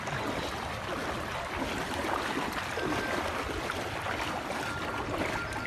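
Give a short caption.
Floodwater sloshing and splashing steadily as people wade through it.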